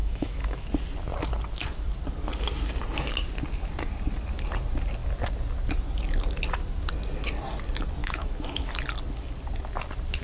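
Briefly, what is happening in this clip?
Close-miked chewing and mouth sounds of a person eating soft food, with many small irregular clicks and light crunches. A low steady hum runs underneath.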